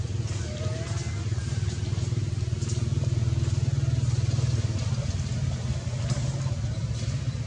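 A motor engine running steadily with a low, pulsing hum, growing louder to a peak about three and a half to four and a half seconds in and then easing off.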